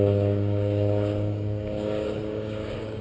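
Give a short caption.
Crop-duster airplane's propeller engine flying low overhead.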